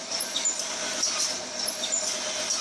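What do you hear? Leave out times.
Automatic tissue-sachet packing machine running, with a steady hum under a regular, fast-repeating cycle of clicks and hissing as it seals and cuts the sachets.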